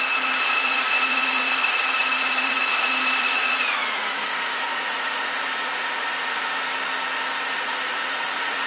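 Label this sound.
server fan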